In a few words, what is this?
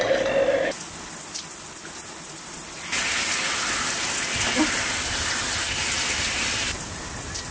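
blender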